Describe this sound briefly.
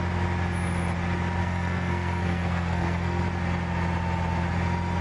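The Cummins 8.3 L straight-six diesel of a Ford F800 digger derrick truck runs steadily while the derrick boom is worked, with a thin whine above the engine note.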